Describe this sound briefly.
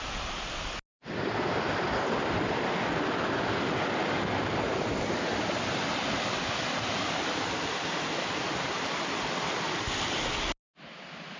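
Steady rush of a rocky mountain stream, with water running over stones.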